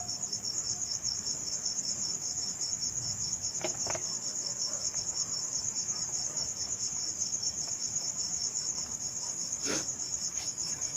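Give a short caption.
A cricket chirping steadily in a fast, unbroken high-pitched trill.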